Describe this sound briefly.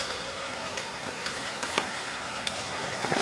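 A winch hauling a fallen tree: a steady mechanical hum.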